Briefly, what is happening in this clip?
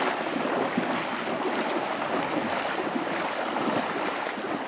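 Shallow river current rushing and rippling steadily, an even wash of water noise.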